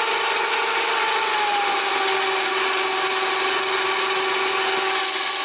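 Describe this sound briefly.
A 3D-printed Pelton wheel, spun by a water jet from a hose and driving a DC motor used as a generator, gives a steady whine over the hiss of spraying water.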